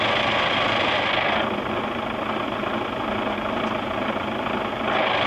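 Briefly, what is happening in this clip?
Automatic car wash's rotating brushes and water scrubbing over the windshield, heard from inside the car as a loud, steady rushing noise.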